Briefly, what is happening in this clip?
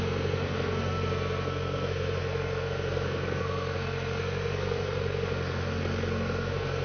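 The four-cylinder diesel engine of a 1984 Case 580E backhoe running steadily at low revs.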